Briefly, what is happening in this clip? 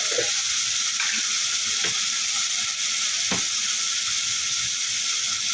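Onion and spice masala sizzling steadily in hot oil in a kadhai, with a few faint clicks.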